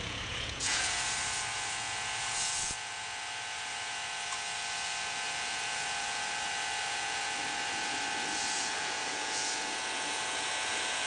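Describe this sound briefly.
A low rumble ending in a sharp knock.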